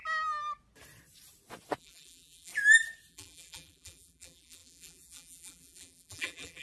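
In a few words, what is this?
parrot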